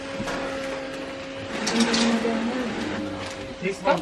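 Indistinct voices of people talking in the background, louder about halfway through, over a steady hum.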